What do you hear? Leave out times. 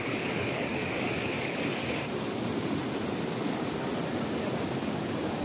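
River water rushing over rocks in rapids below a dam's overflow weir: a steady, loud roar of moving water.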